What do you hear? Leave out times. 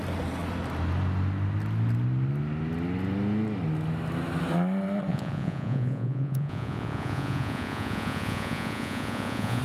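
Sports car engines driving past on a city street: a pair of Porsche 911s.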